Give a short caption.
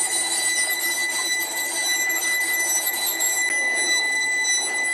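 Multi-spindle CNC wood router running, its spindles giving a steady high-pitched whine while the bits carve a solid-wood panel, with a rough cutting noise underneath.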